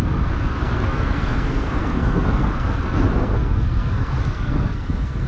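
Car driving, with a steady low rumble of road and wind noise buffeting the microphone; it drops off sharply at the very end.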